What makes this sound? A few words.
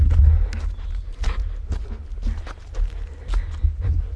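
footsteps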